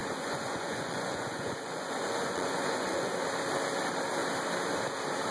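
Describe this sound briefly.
Steady rush of water pouring from a grist mill's flume and splashing into the pool below beside its wooden water wheel.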